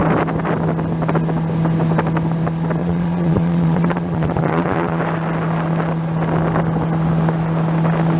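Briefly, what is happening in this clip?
Boat's outboard motor running at a steady cruising speed under way, one constant engine drone, with wind buffeting the microphone.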